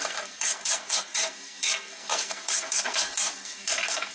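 Spatula scraping and knocking against a wok in quick, irregular strokes, tossing and mixing fried rice with egg.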